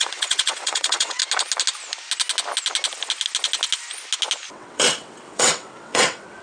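Heavy hammer striking a bolster chisel in rapid, ringing taps, scoring a line across a slab to split it. About four and a half seconds in, the taps give way to three slower, heavier blows with a deeper thud, which the worker takes as the sign that the slab has cracked.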